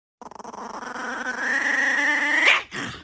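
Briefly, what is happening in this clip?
A dog whining and whimpering.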